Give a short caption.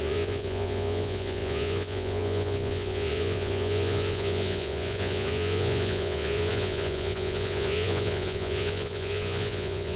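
Husqvarna 542RBS backpack brush cutter's two-stroke engine running steadily.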